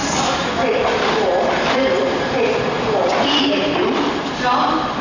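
Alstom LHB passenger coaches rolling past at low speed as the train departs, wheels clattering on the track under a steady rumble. Voices talking run over the train noise.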